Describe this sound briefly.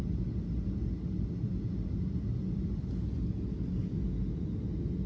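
Steady cabin roar inside a Boeing 737-500 on approach, heard from a window seat: engine and airflow noise of its CFM56-3 turbofans, deep and even, with a faint steady high tone above it.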